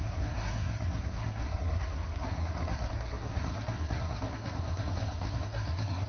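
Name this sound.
tractor engine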